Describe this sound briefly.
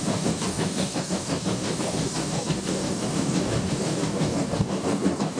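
Saddle-tank steam locomotive running, heard from its footplate: a steady, rapid beat of exhaust and running gear over rail noise.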